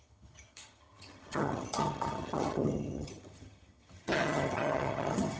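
Two loud clunks, about one and a half seconds in and just before the end, with a few lighter knocks between them, as yellow ratchet straps are handled and taken off the Heco 520 wood cookstove.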